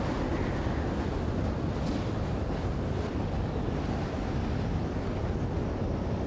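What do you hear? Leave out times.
Strong wind: a steady, loud rushing roar with a deep rumble underneath and no let-up.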